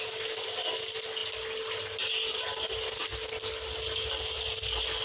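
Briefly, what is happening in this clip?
An egg omelette with chopped greens, shallots and diced luncheon meat sizzling steadily in hot oil in a wok. A metal spatula scrapes and taps against the wok a few times.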